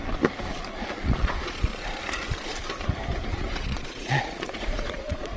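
Electric mountain bike climbing a loose rocky trail: tyres grinding over stones, with irregular knocks and rattles from the bike.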